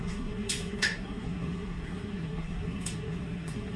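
Steady low hum of the ferry's machinery, heard inside the bridge, with several short sharp clicks in the first second and one more at about three seconds.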